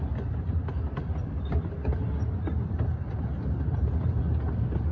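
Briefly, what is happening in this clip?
Billy Jones Wildcat Railroad's miniature steam locomotive No. 5 running with its train, chugging over a steady low rumble of the wheels on the track, with scattered faint clicks.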